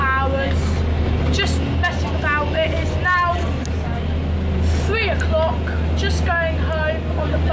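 A boy talking over the steady low drone of a bus engine, heard from inside the passenger cabin.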